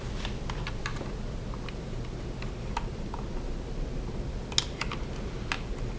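Scattered light clicks and taps of small plastic parts and a cable plug being handled and fitted at a window blind's headrail, over a low steady hum.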